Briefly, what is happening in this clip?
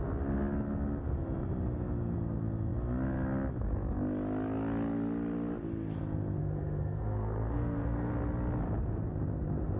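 KTM 690 SMC-R single-cylinder supermoto engine heard on board, its revs climbing and falling repeatedly as it accelerates, shifts gear and slows.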